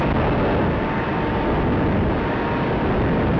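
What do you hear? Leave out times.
Bixler RC foam plane in flight, heard through its onboard camera microphone: a loud, steady rush of wind and propeller noise with a faint, steady whine from its electric motor.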